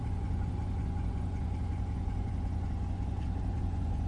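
Chevrolet Corvette C8's 6.2-litre LT2 V8 idling steadily, heard from behind the car at its quad exhaust tips.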